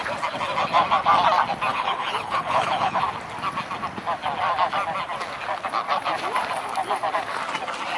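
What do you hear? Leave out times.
A flock of greylag geese honking and cackling without a break, many calls overlapping.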